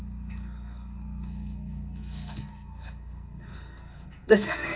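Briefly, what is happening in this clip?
A steady low hum with a few faint clicks of eating.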